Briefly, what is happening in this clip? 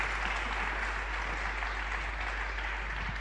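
Theatre audience applauding.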